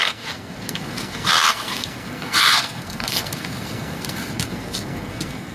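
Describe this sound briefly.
Northern tamandua (collared anteater) hissing.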